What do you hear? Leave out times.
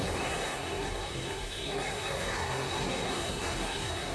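HeyChy V2 percussive massage gun running, its motor giving a steady whirring hum with a stack of whining tones.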